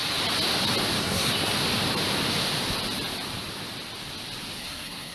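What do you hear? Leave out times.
Ocean surf breaking over molten lava at a lava ocean entry.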